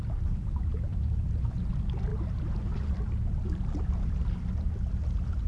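Steady low rumble of wind and sea washing against a rocky shoreline, with faint scattered ticks and small splashes of water among the rocks.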